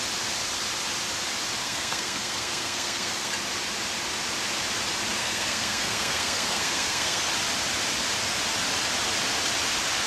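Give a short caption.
Heavy hurricane rain pouring down, a steady, fairly loud rush with slight swells.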